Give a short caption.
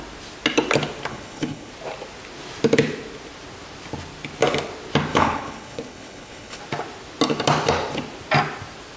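LEGO Duplo plastic bricks being pressed together and set down on a tabletop: scattered sharp clicks and clacks as a tower of bricks is stacked.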